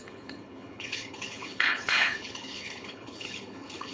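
A metal spoon scraping and clinking against a glass bowl and a stainless steel bowl while stirring coconut milk. There is a sharp clink at the start, and the loudest scrapes come about two seconds in, followed by lighter clinks.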